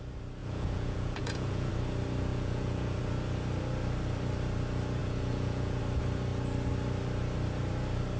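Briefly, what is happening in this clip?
A small engine running steadily with an even low hum.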